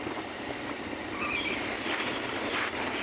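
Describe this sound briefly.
Steady rushing road and wind noise from a moving vehicle.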